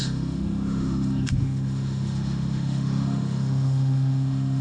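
A motor running with a steady low hum of several pitches, and one sharp click about one and a half seconds in.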